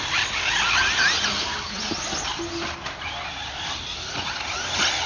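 Several electric off-road RC buggies racing, their motors whining, rising and falling in pitch as they speed up and slow down.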